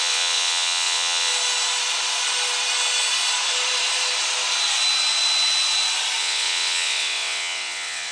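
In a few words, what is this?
router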